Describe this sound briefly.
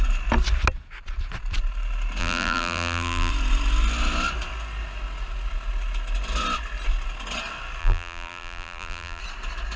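Dirt bike engine revving up and down as it is ridden over rough ground, with a few sharp knocks and a steady low rumble of wind on the microphone.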